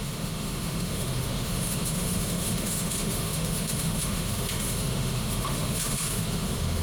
Poznan, Jezyce district, at the office, bathroom - water heater rumble
big water heater at the office, rumble in the water and gas pipes, zoom h4n